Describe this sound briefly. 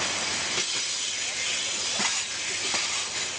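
Amtrak Superliner passenger cars rolling past and away as the train leaves the station, their low rumble fading as the last car clears.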